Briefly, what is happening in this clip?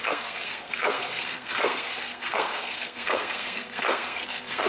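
Fishing reel and rod working a lure.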